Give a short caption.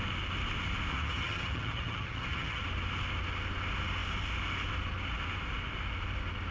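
Yamaha Super Ténéré's parallel-twin engine running at a steady cruising speed on a dirt road, with heavy wind noise on the bike-mounted microphone.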